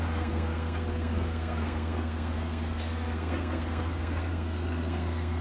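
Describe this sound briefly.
Komatsu PW180 wheeled excavator's diesel engine running steadily and loudly while it works.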